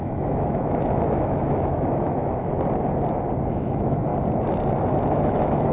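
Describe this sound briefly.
Honda Deauville NT650V's V-twin engine running under way, heard from onboard together with the rush of wind and road noise.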